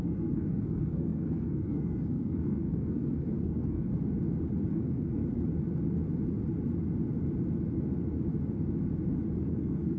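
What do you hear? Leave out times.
Steady, low cabin noise of a Boeing 737-800 in the climb after takeoff: its CFM56-7B turbofan engines and the airflow over the fuselage, heard from a window seat over the wing.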